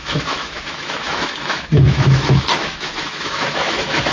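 Plastic bag rustling and crinkling as a baby garment is pulled out of it, with a few short, low vocal murmurs about two seconds in.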